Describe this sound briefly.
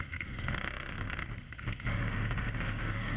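Boat engine running steadily under a rushing wash of wind and water.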